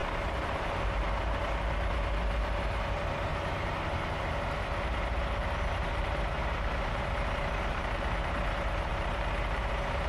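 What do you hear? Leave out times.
PKP Intercity SU42 diesel locomotive standing at the platform with its engine idling steadily.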